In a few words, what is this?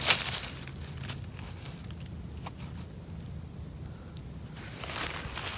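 leaves rustling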